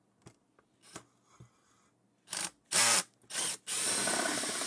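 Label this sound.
power drill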